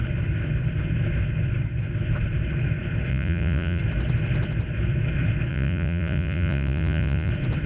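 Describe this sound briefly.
Steady wind rumble on the action camera's microphone with tyre noise on tarmac, from a cycle riding along a paved path.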